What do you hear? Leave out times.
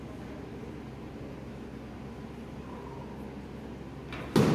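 Five sharp blows of padded soft-kit weapons striking shield and armour during full-contact medieval combat sparring.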